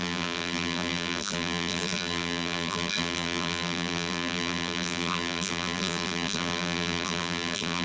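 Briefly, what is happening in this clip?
Close-miked chewing of cooked octopus: irregular wet mouth clicks and squishes, some sharp and loud, over a steady low hiss.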